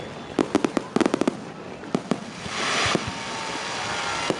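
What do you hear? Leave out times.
Aerial fireworks shells bursting in rapid succession: many sharp bangs, some single and some in quick clusters.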